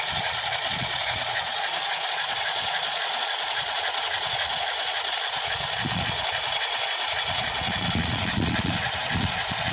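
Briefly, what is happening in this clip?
Two 775 brushed DC gear motors of a homemade RC car running flat out on a 12-volt battery, a steady high-pitched whine with gear noise, spinning the wheels in a burnout test.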